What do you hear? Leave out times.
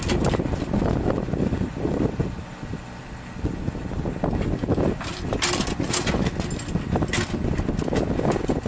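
IHI 45NX mini-excavator's diesel engine running, with scattered sharp knocks.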